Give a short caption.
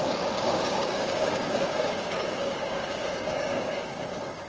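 Gauge 3 model train running on the garden track.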